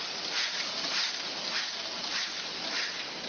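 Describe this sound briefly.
Brauss automatic die-cutting machine running.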